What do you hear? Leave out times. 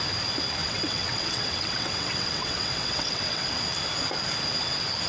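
Steady high-pitched trill of insects, with faint scattered clicks and smacks of people eating by hand.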